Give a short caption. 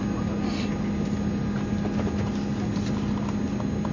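Cabin noise of a Boeing 787 taxiing: a steady low hum over an even rush of air, with a few scattered light clicks and rattles.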